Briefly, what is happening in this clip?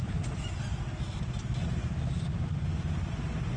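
Kawasaki KRX side-by-side's engine running steadily with a low, pulsing drone, heard from on board, with a few faint rattles.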